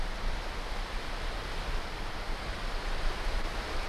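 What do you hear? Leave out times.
Small waves breaking and washing up a sandy beach: a steady, even wash of surf with a constant low rumble underneath.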